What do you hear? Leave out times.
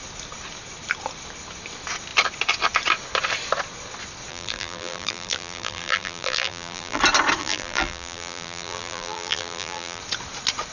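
Eating a charcoal-grilled blue swimming crab by hand: irregular crisp cracks and crackles of shell being broken and picked apart, clicks of chopsticks, and chewing.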